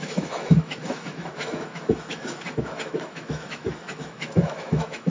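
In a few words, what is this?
footsteps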